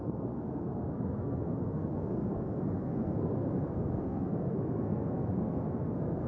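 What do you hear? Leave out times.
Steady rumble of ocean surf and wind noise on the microphone.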